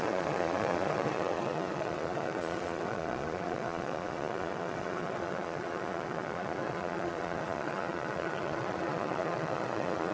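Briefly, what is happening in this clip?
Steady, loud running noise of PVC pipe extrusion line machinery on the factory floor.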